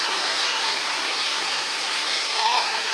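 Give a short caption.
Steady wash of water splashing and echoing pool noise during water polo play.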